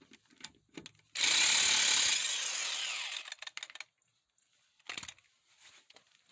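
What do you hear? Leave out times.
Impact wrench hammering loose a car's lug nuts, which were sprayed with penetrating oil because they can be hard to come off.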